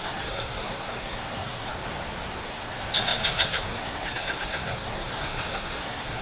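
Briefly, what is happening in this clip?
Insects in swampy grassland.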